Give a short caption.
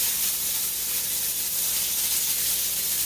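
Flour-dredged cube steaks frying in hot oil in a skillet: a steady sizzle.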